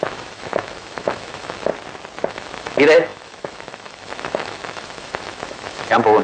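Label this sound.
footsteps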